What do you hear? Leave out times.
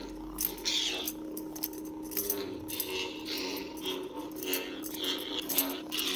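Lightsaber hilt's Nano Biscotti v4 soundboard playing a sound font: a steady electric hum with swing sounds swelling again and again as the hilt is waved.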